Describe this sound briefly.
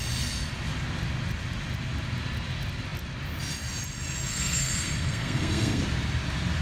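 Freight train of covered hopper cars rolling past close by: a steady rumble of steel wheels on rail with a clatter of wheels over the track, and high wheel squeal coming and going.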